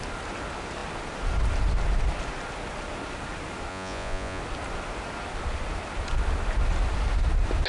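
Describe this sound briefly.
Wind buffeting the microphone in gusts over a faint steady whine.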